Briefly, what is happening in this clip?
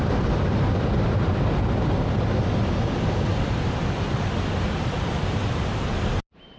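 Waterfall and rapids: a loud, even rush of falling water.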